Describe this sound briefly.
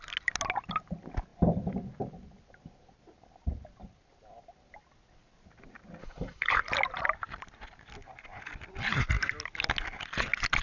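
Muffled knocks and bubbling heard through an underwater camera housing, in irregular bursts with quiet gaps.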